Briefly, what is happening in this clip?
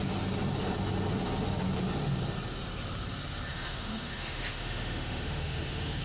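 SD-01 crinkle-cut paper filler machine running steadily: a motor hum with a noisy mechanical rush as its rollers cut paper into crinkled strips.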